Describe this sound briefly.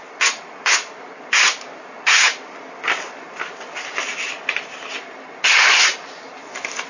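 Freshly sharpened kitchen knife slicing through a sheet of printed paper as a sharpness test.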